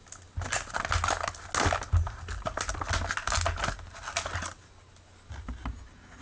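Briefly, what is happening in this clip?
Clear plastic packaging crinkling and tearing as a multimeter is unwrapped.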